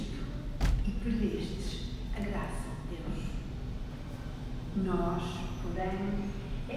porto, capela das almas - mass celebration
porto, capela das almas, mass celebration